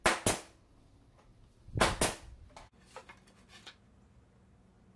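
Pneumatic brad nailer firing brads into furring-strip joints: four sharp shots in two close pairs about two seconds apart, followed by a few lighter clicks and knocks.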